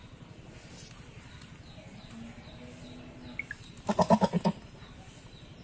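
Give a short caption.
Goats bleating.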